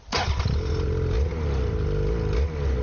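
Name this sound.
snowmobile engine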